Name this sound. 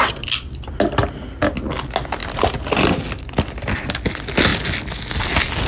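plastic wrap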